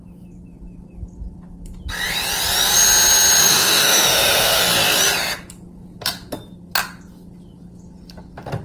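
Milwaukee M18 Force Logic press tool running one press cycle, crimping a copper press tee: a motor whine of about three and a half seconds that rises in pitch as it starts, holds steady, then cuts off. A few sharp clicks follow.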